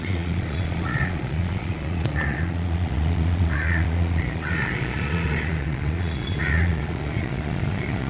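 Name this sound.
bird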